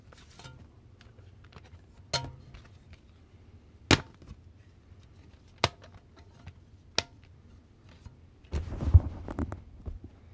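Handling noise from a camera being picked up and moved: a few sharp single clicks a second or two apart, then rubbing and bumping against cloth from about two-thirds of the way in.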